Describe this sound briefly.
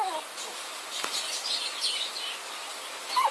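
Young puppies whimpering and squeaking.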